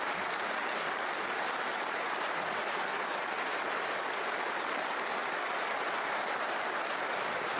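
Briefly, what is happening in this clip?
A large audience applauding steadily.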